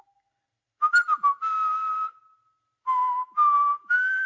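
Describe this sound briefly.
Man whistling a slow tune through pursed lips: several short held notes in phrases with pauses between.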